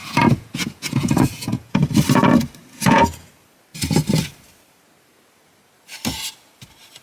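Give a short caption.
Loose wooden lid boards of a built-in storage bench being lifted and shifted.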